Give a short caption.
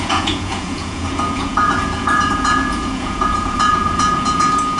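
Handling of a 40 oz glass bottle of Hurricane malt liquor.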